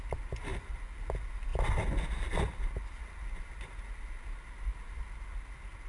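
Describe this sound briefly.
Mountain bike riding over a dirt forest singletrack, heard through a helmet-mounted GoPro: a steady low rumble with wind on the microphone and scattered clicks and knocks from the bike over bumps.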